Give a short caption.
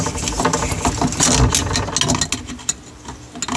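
Hands and a tool working a new drain solenoid onto its metal bracket under a GE dishwasher: irregular clicks, taps and scraping of plastic and metal, in several short clusters.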